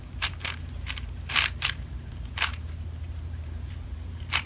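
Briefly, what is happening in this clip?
Plastic clicking and clacking of a YJ MGC 4x4 speedcube being turned quickly by hand, in irregular runs of turns.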